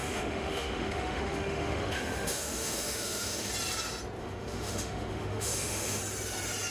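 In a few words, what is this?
shingle saw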